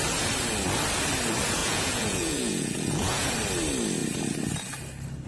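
Zomax chainsaw's two-stroke engine running at high revs during carburetor adjustment, its pitch sweeping downward over and over, then dropping to a steady idle about four and a half seconds in.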